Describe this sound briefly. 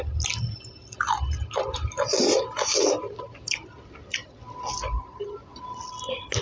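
Close-miked chewing of a handful of rice and curry.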